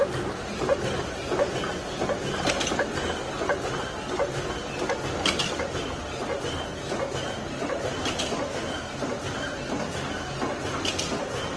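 Shiki 30MDFU flatbed label printing machine running roll to roll: a steady mechanical clatter with a light tick about every two-thirds of a second and a sharper click about every three seconds.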